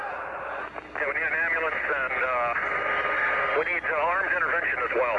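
A voice heard over a radio channel, thin and hissy, with no words that can be made out. About a second of radio hiss comes first, then the voice runs on.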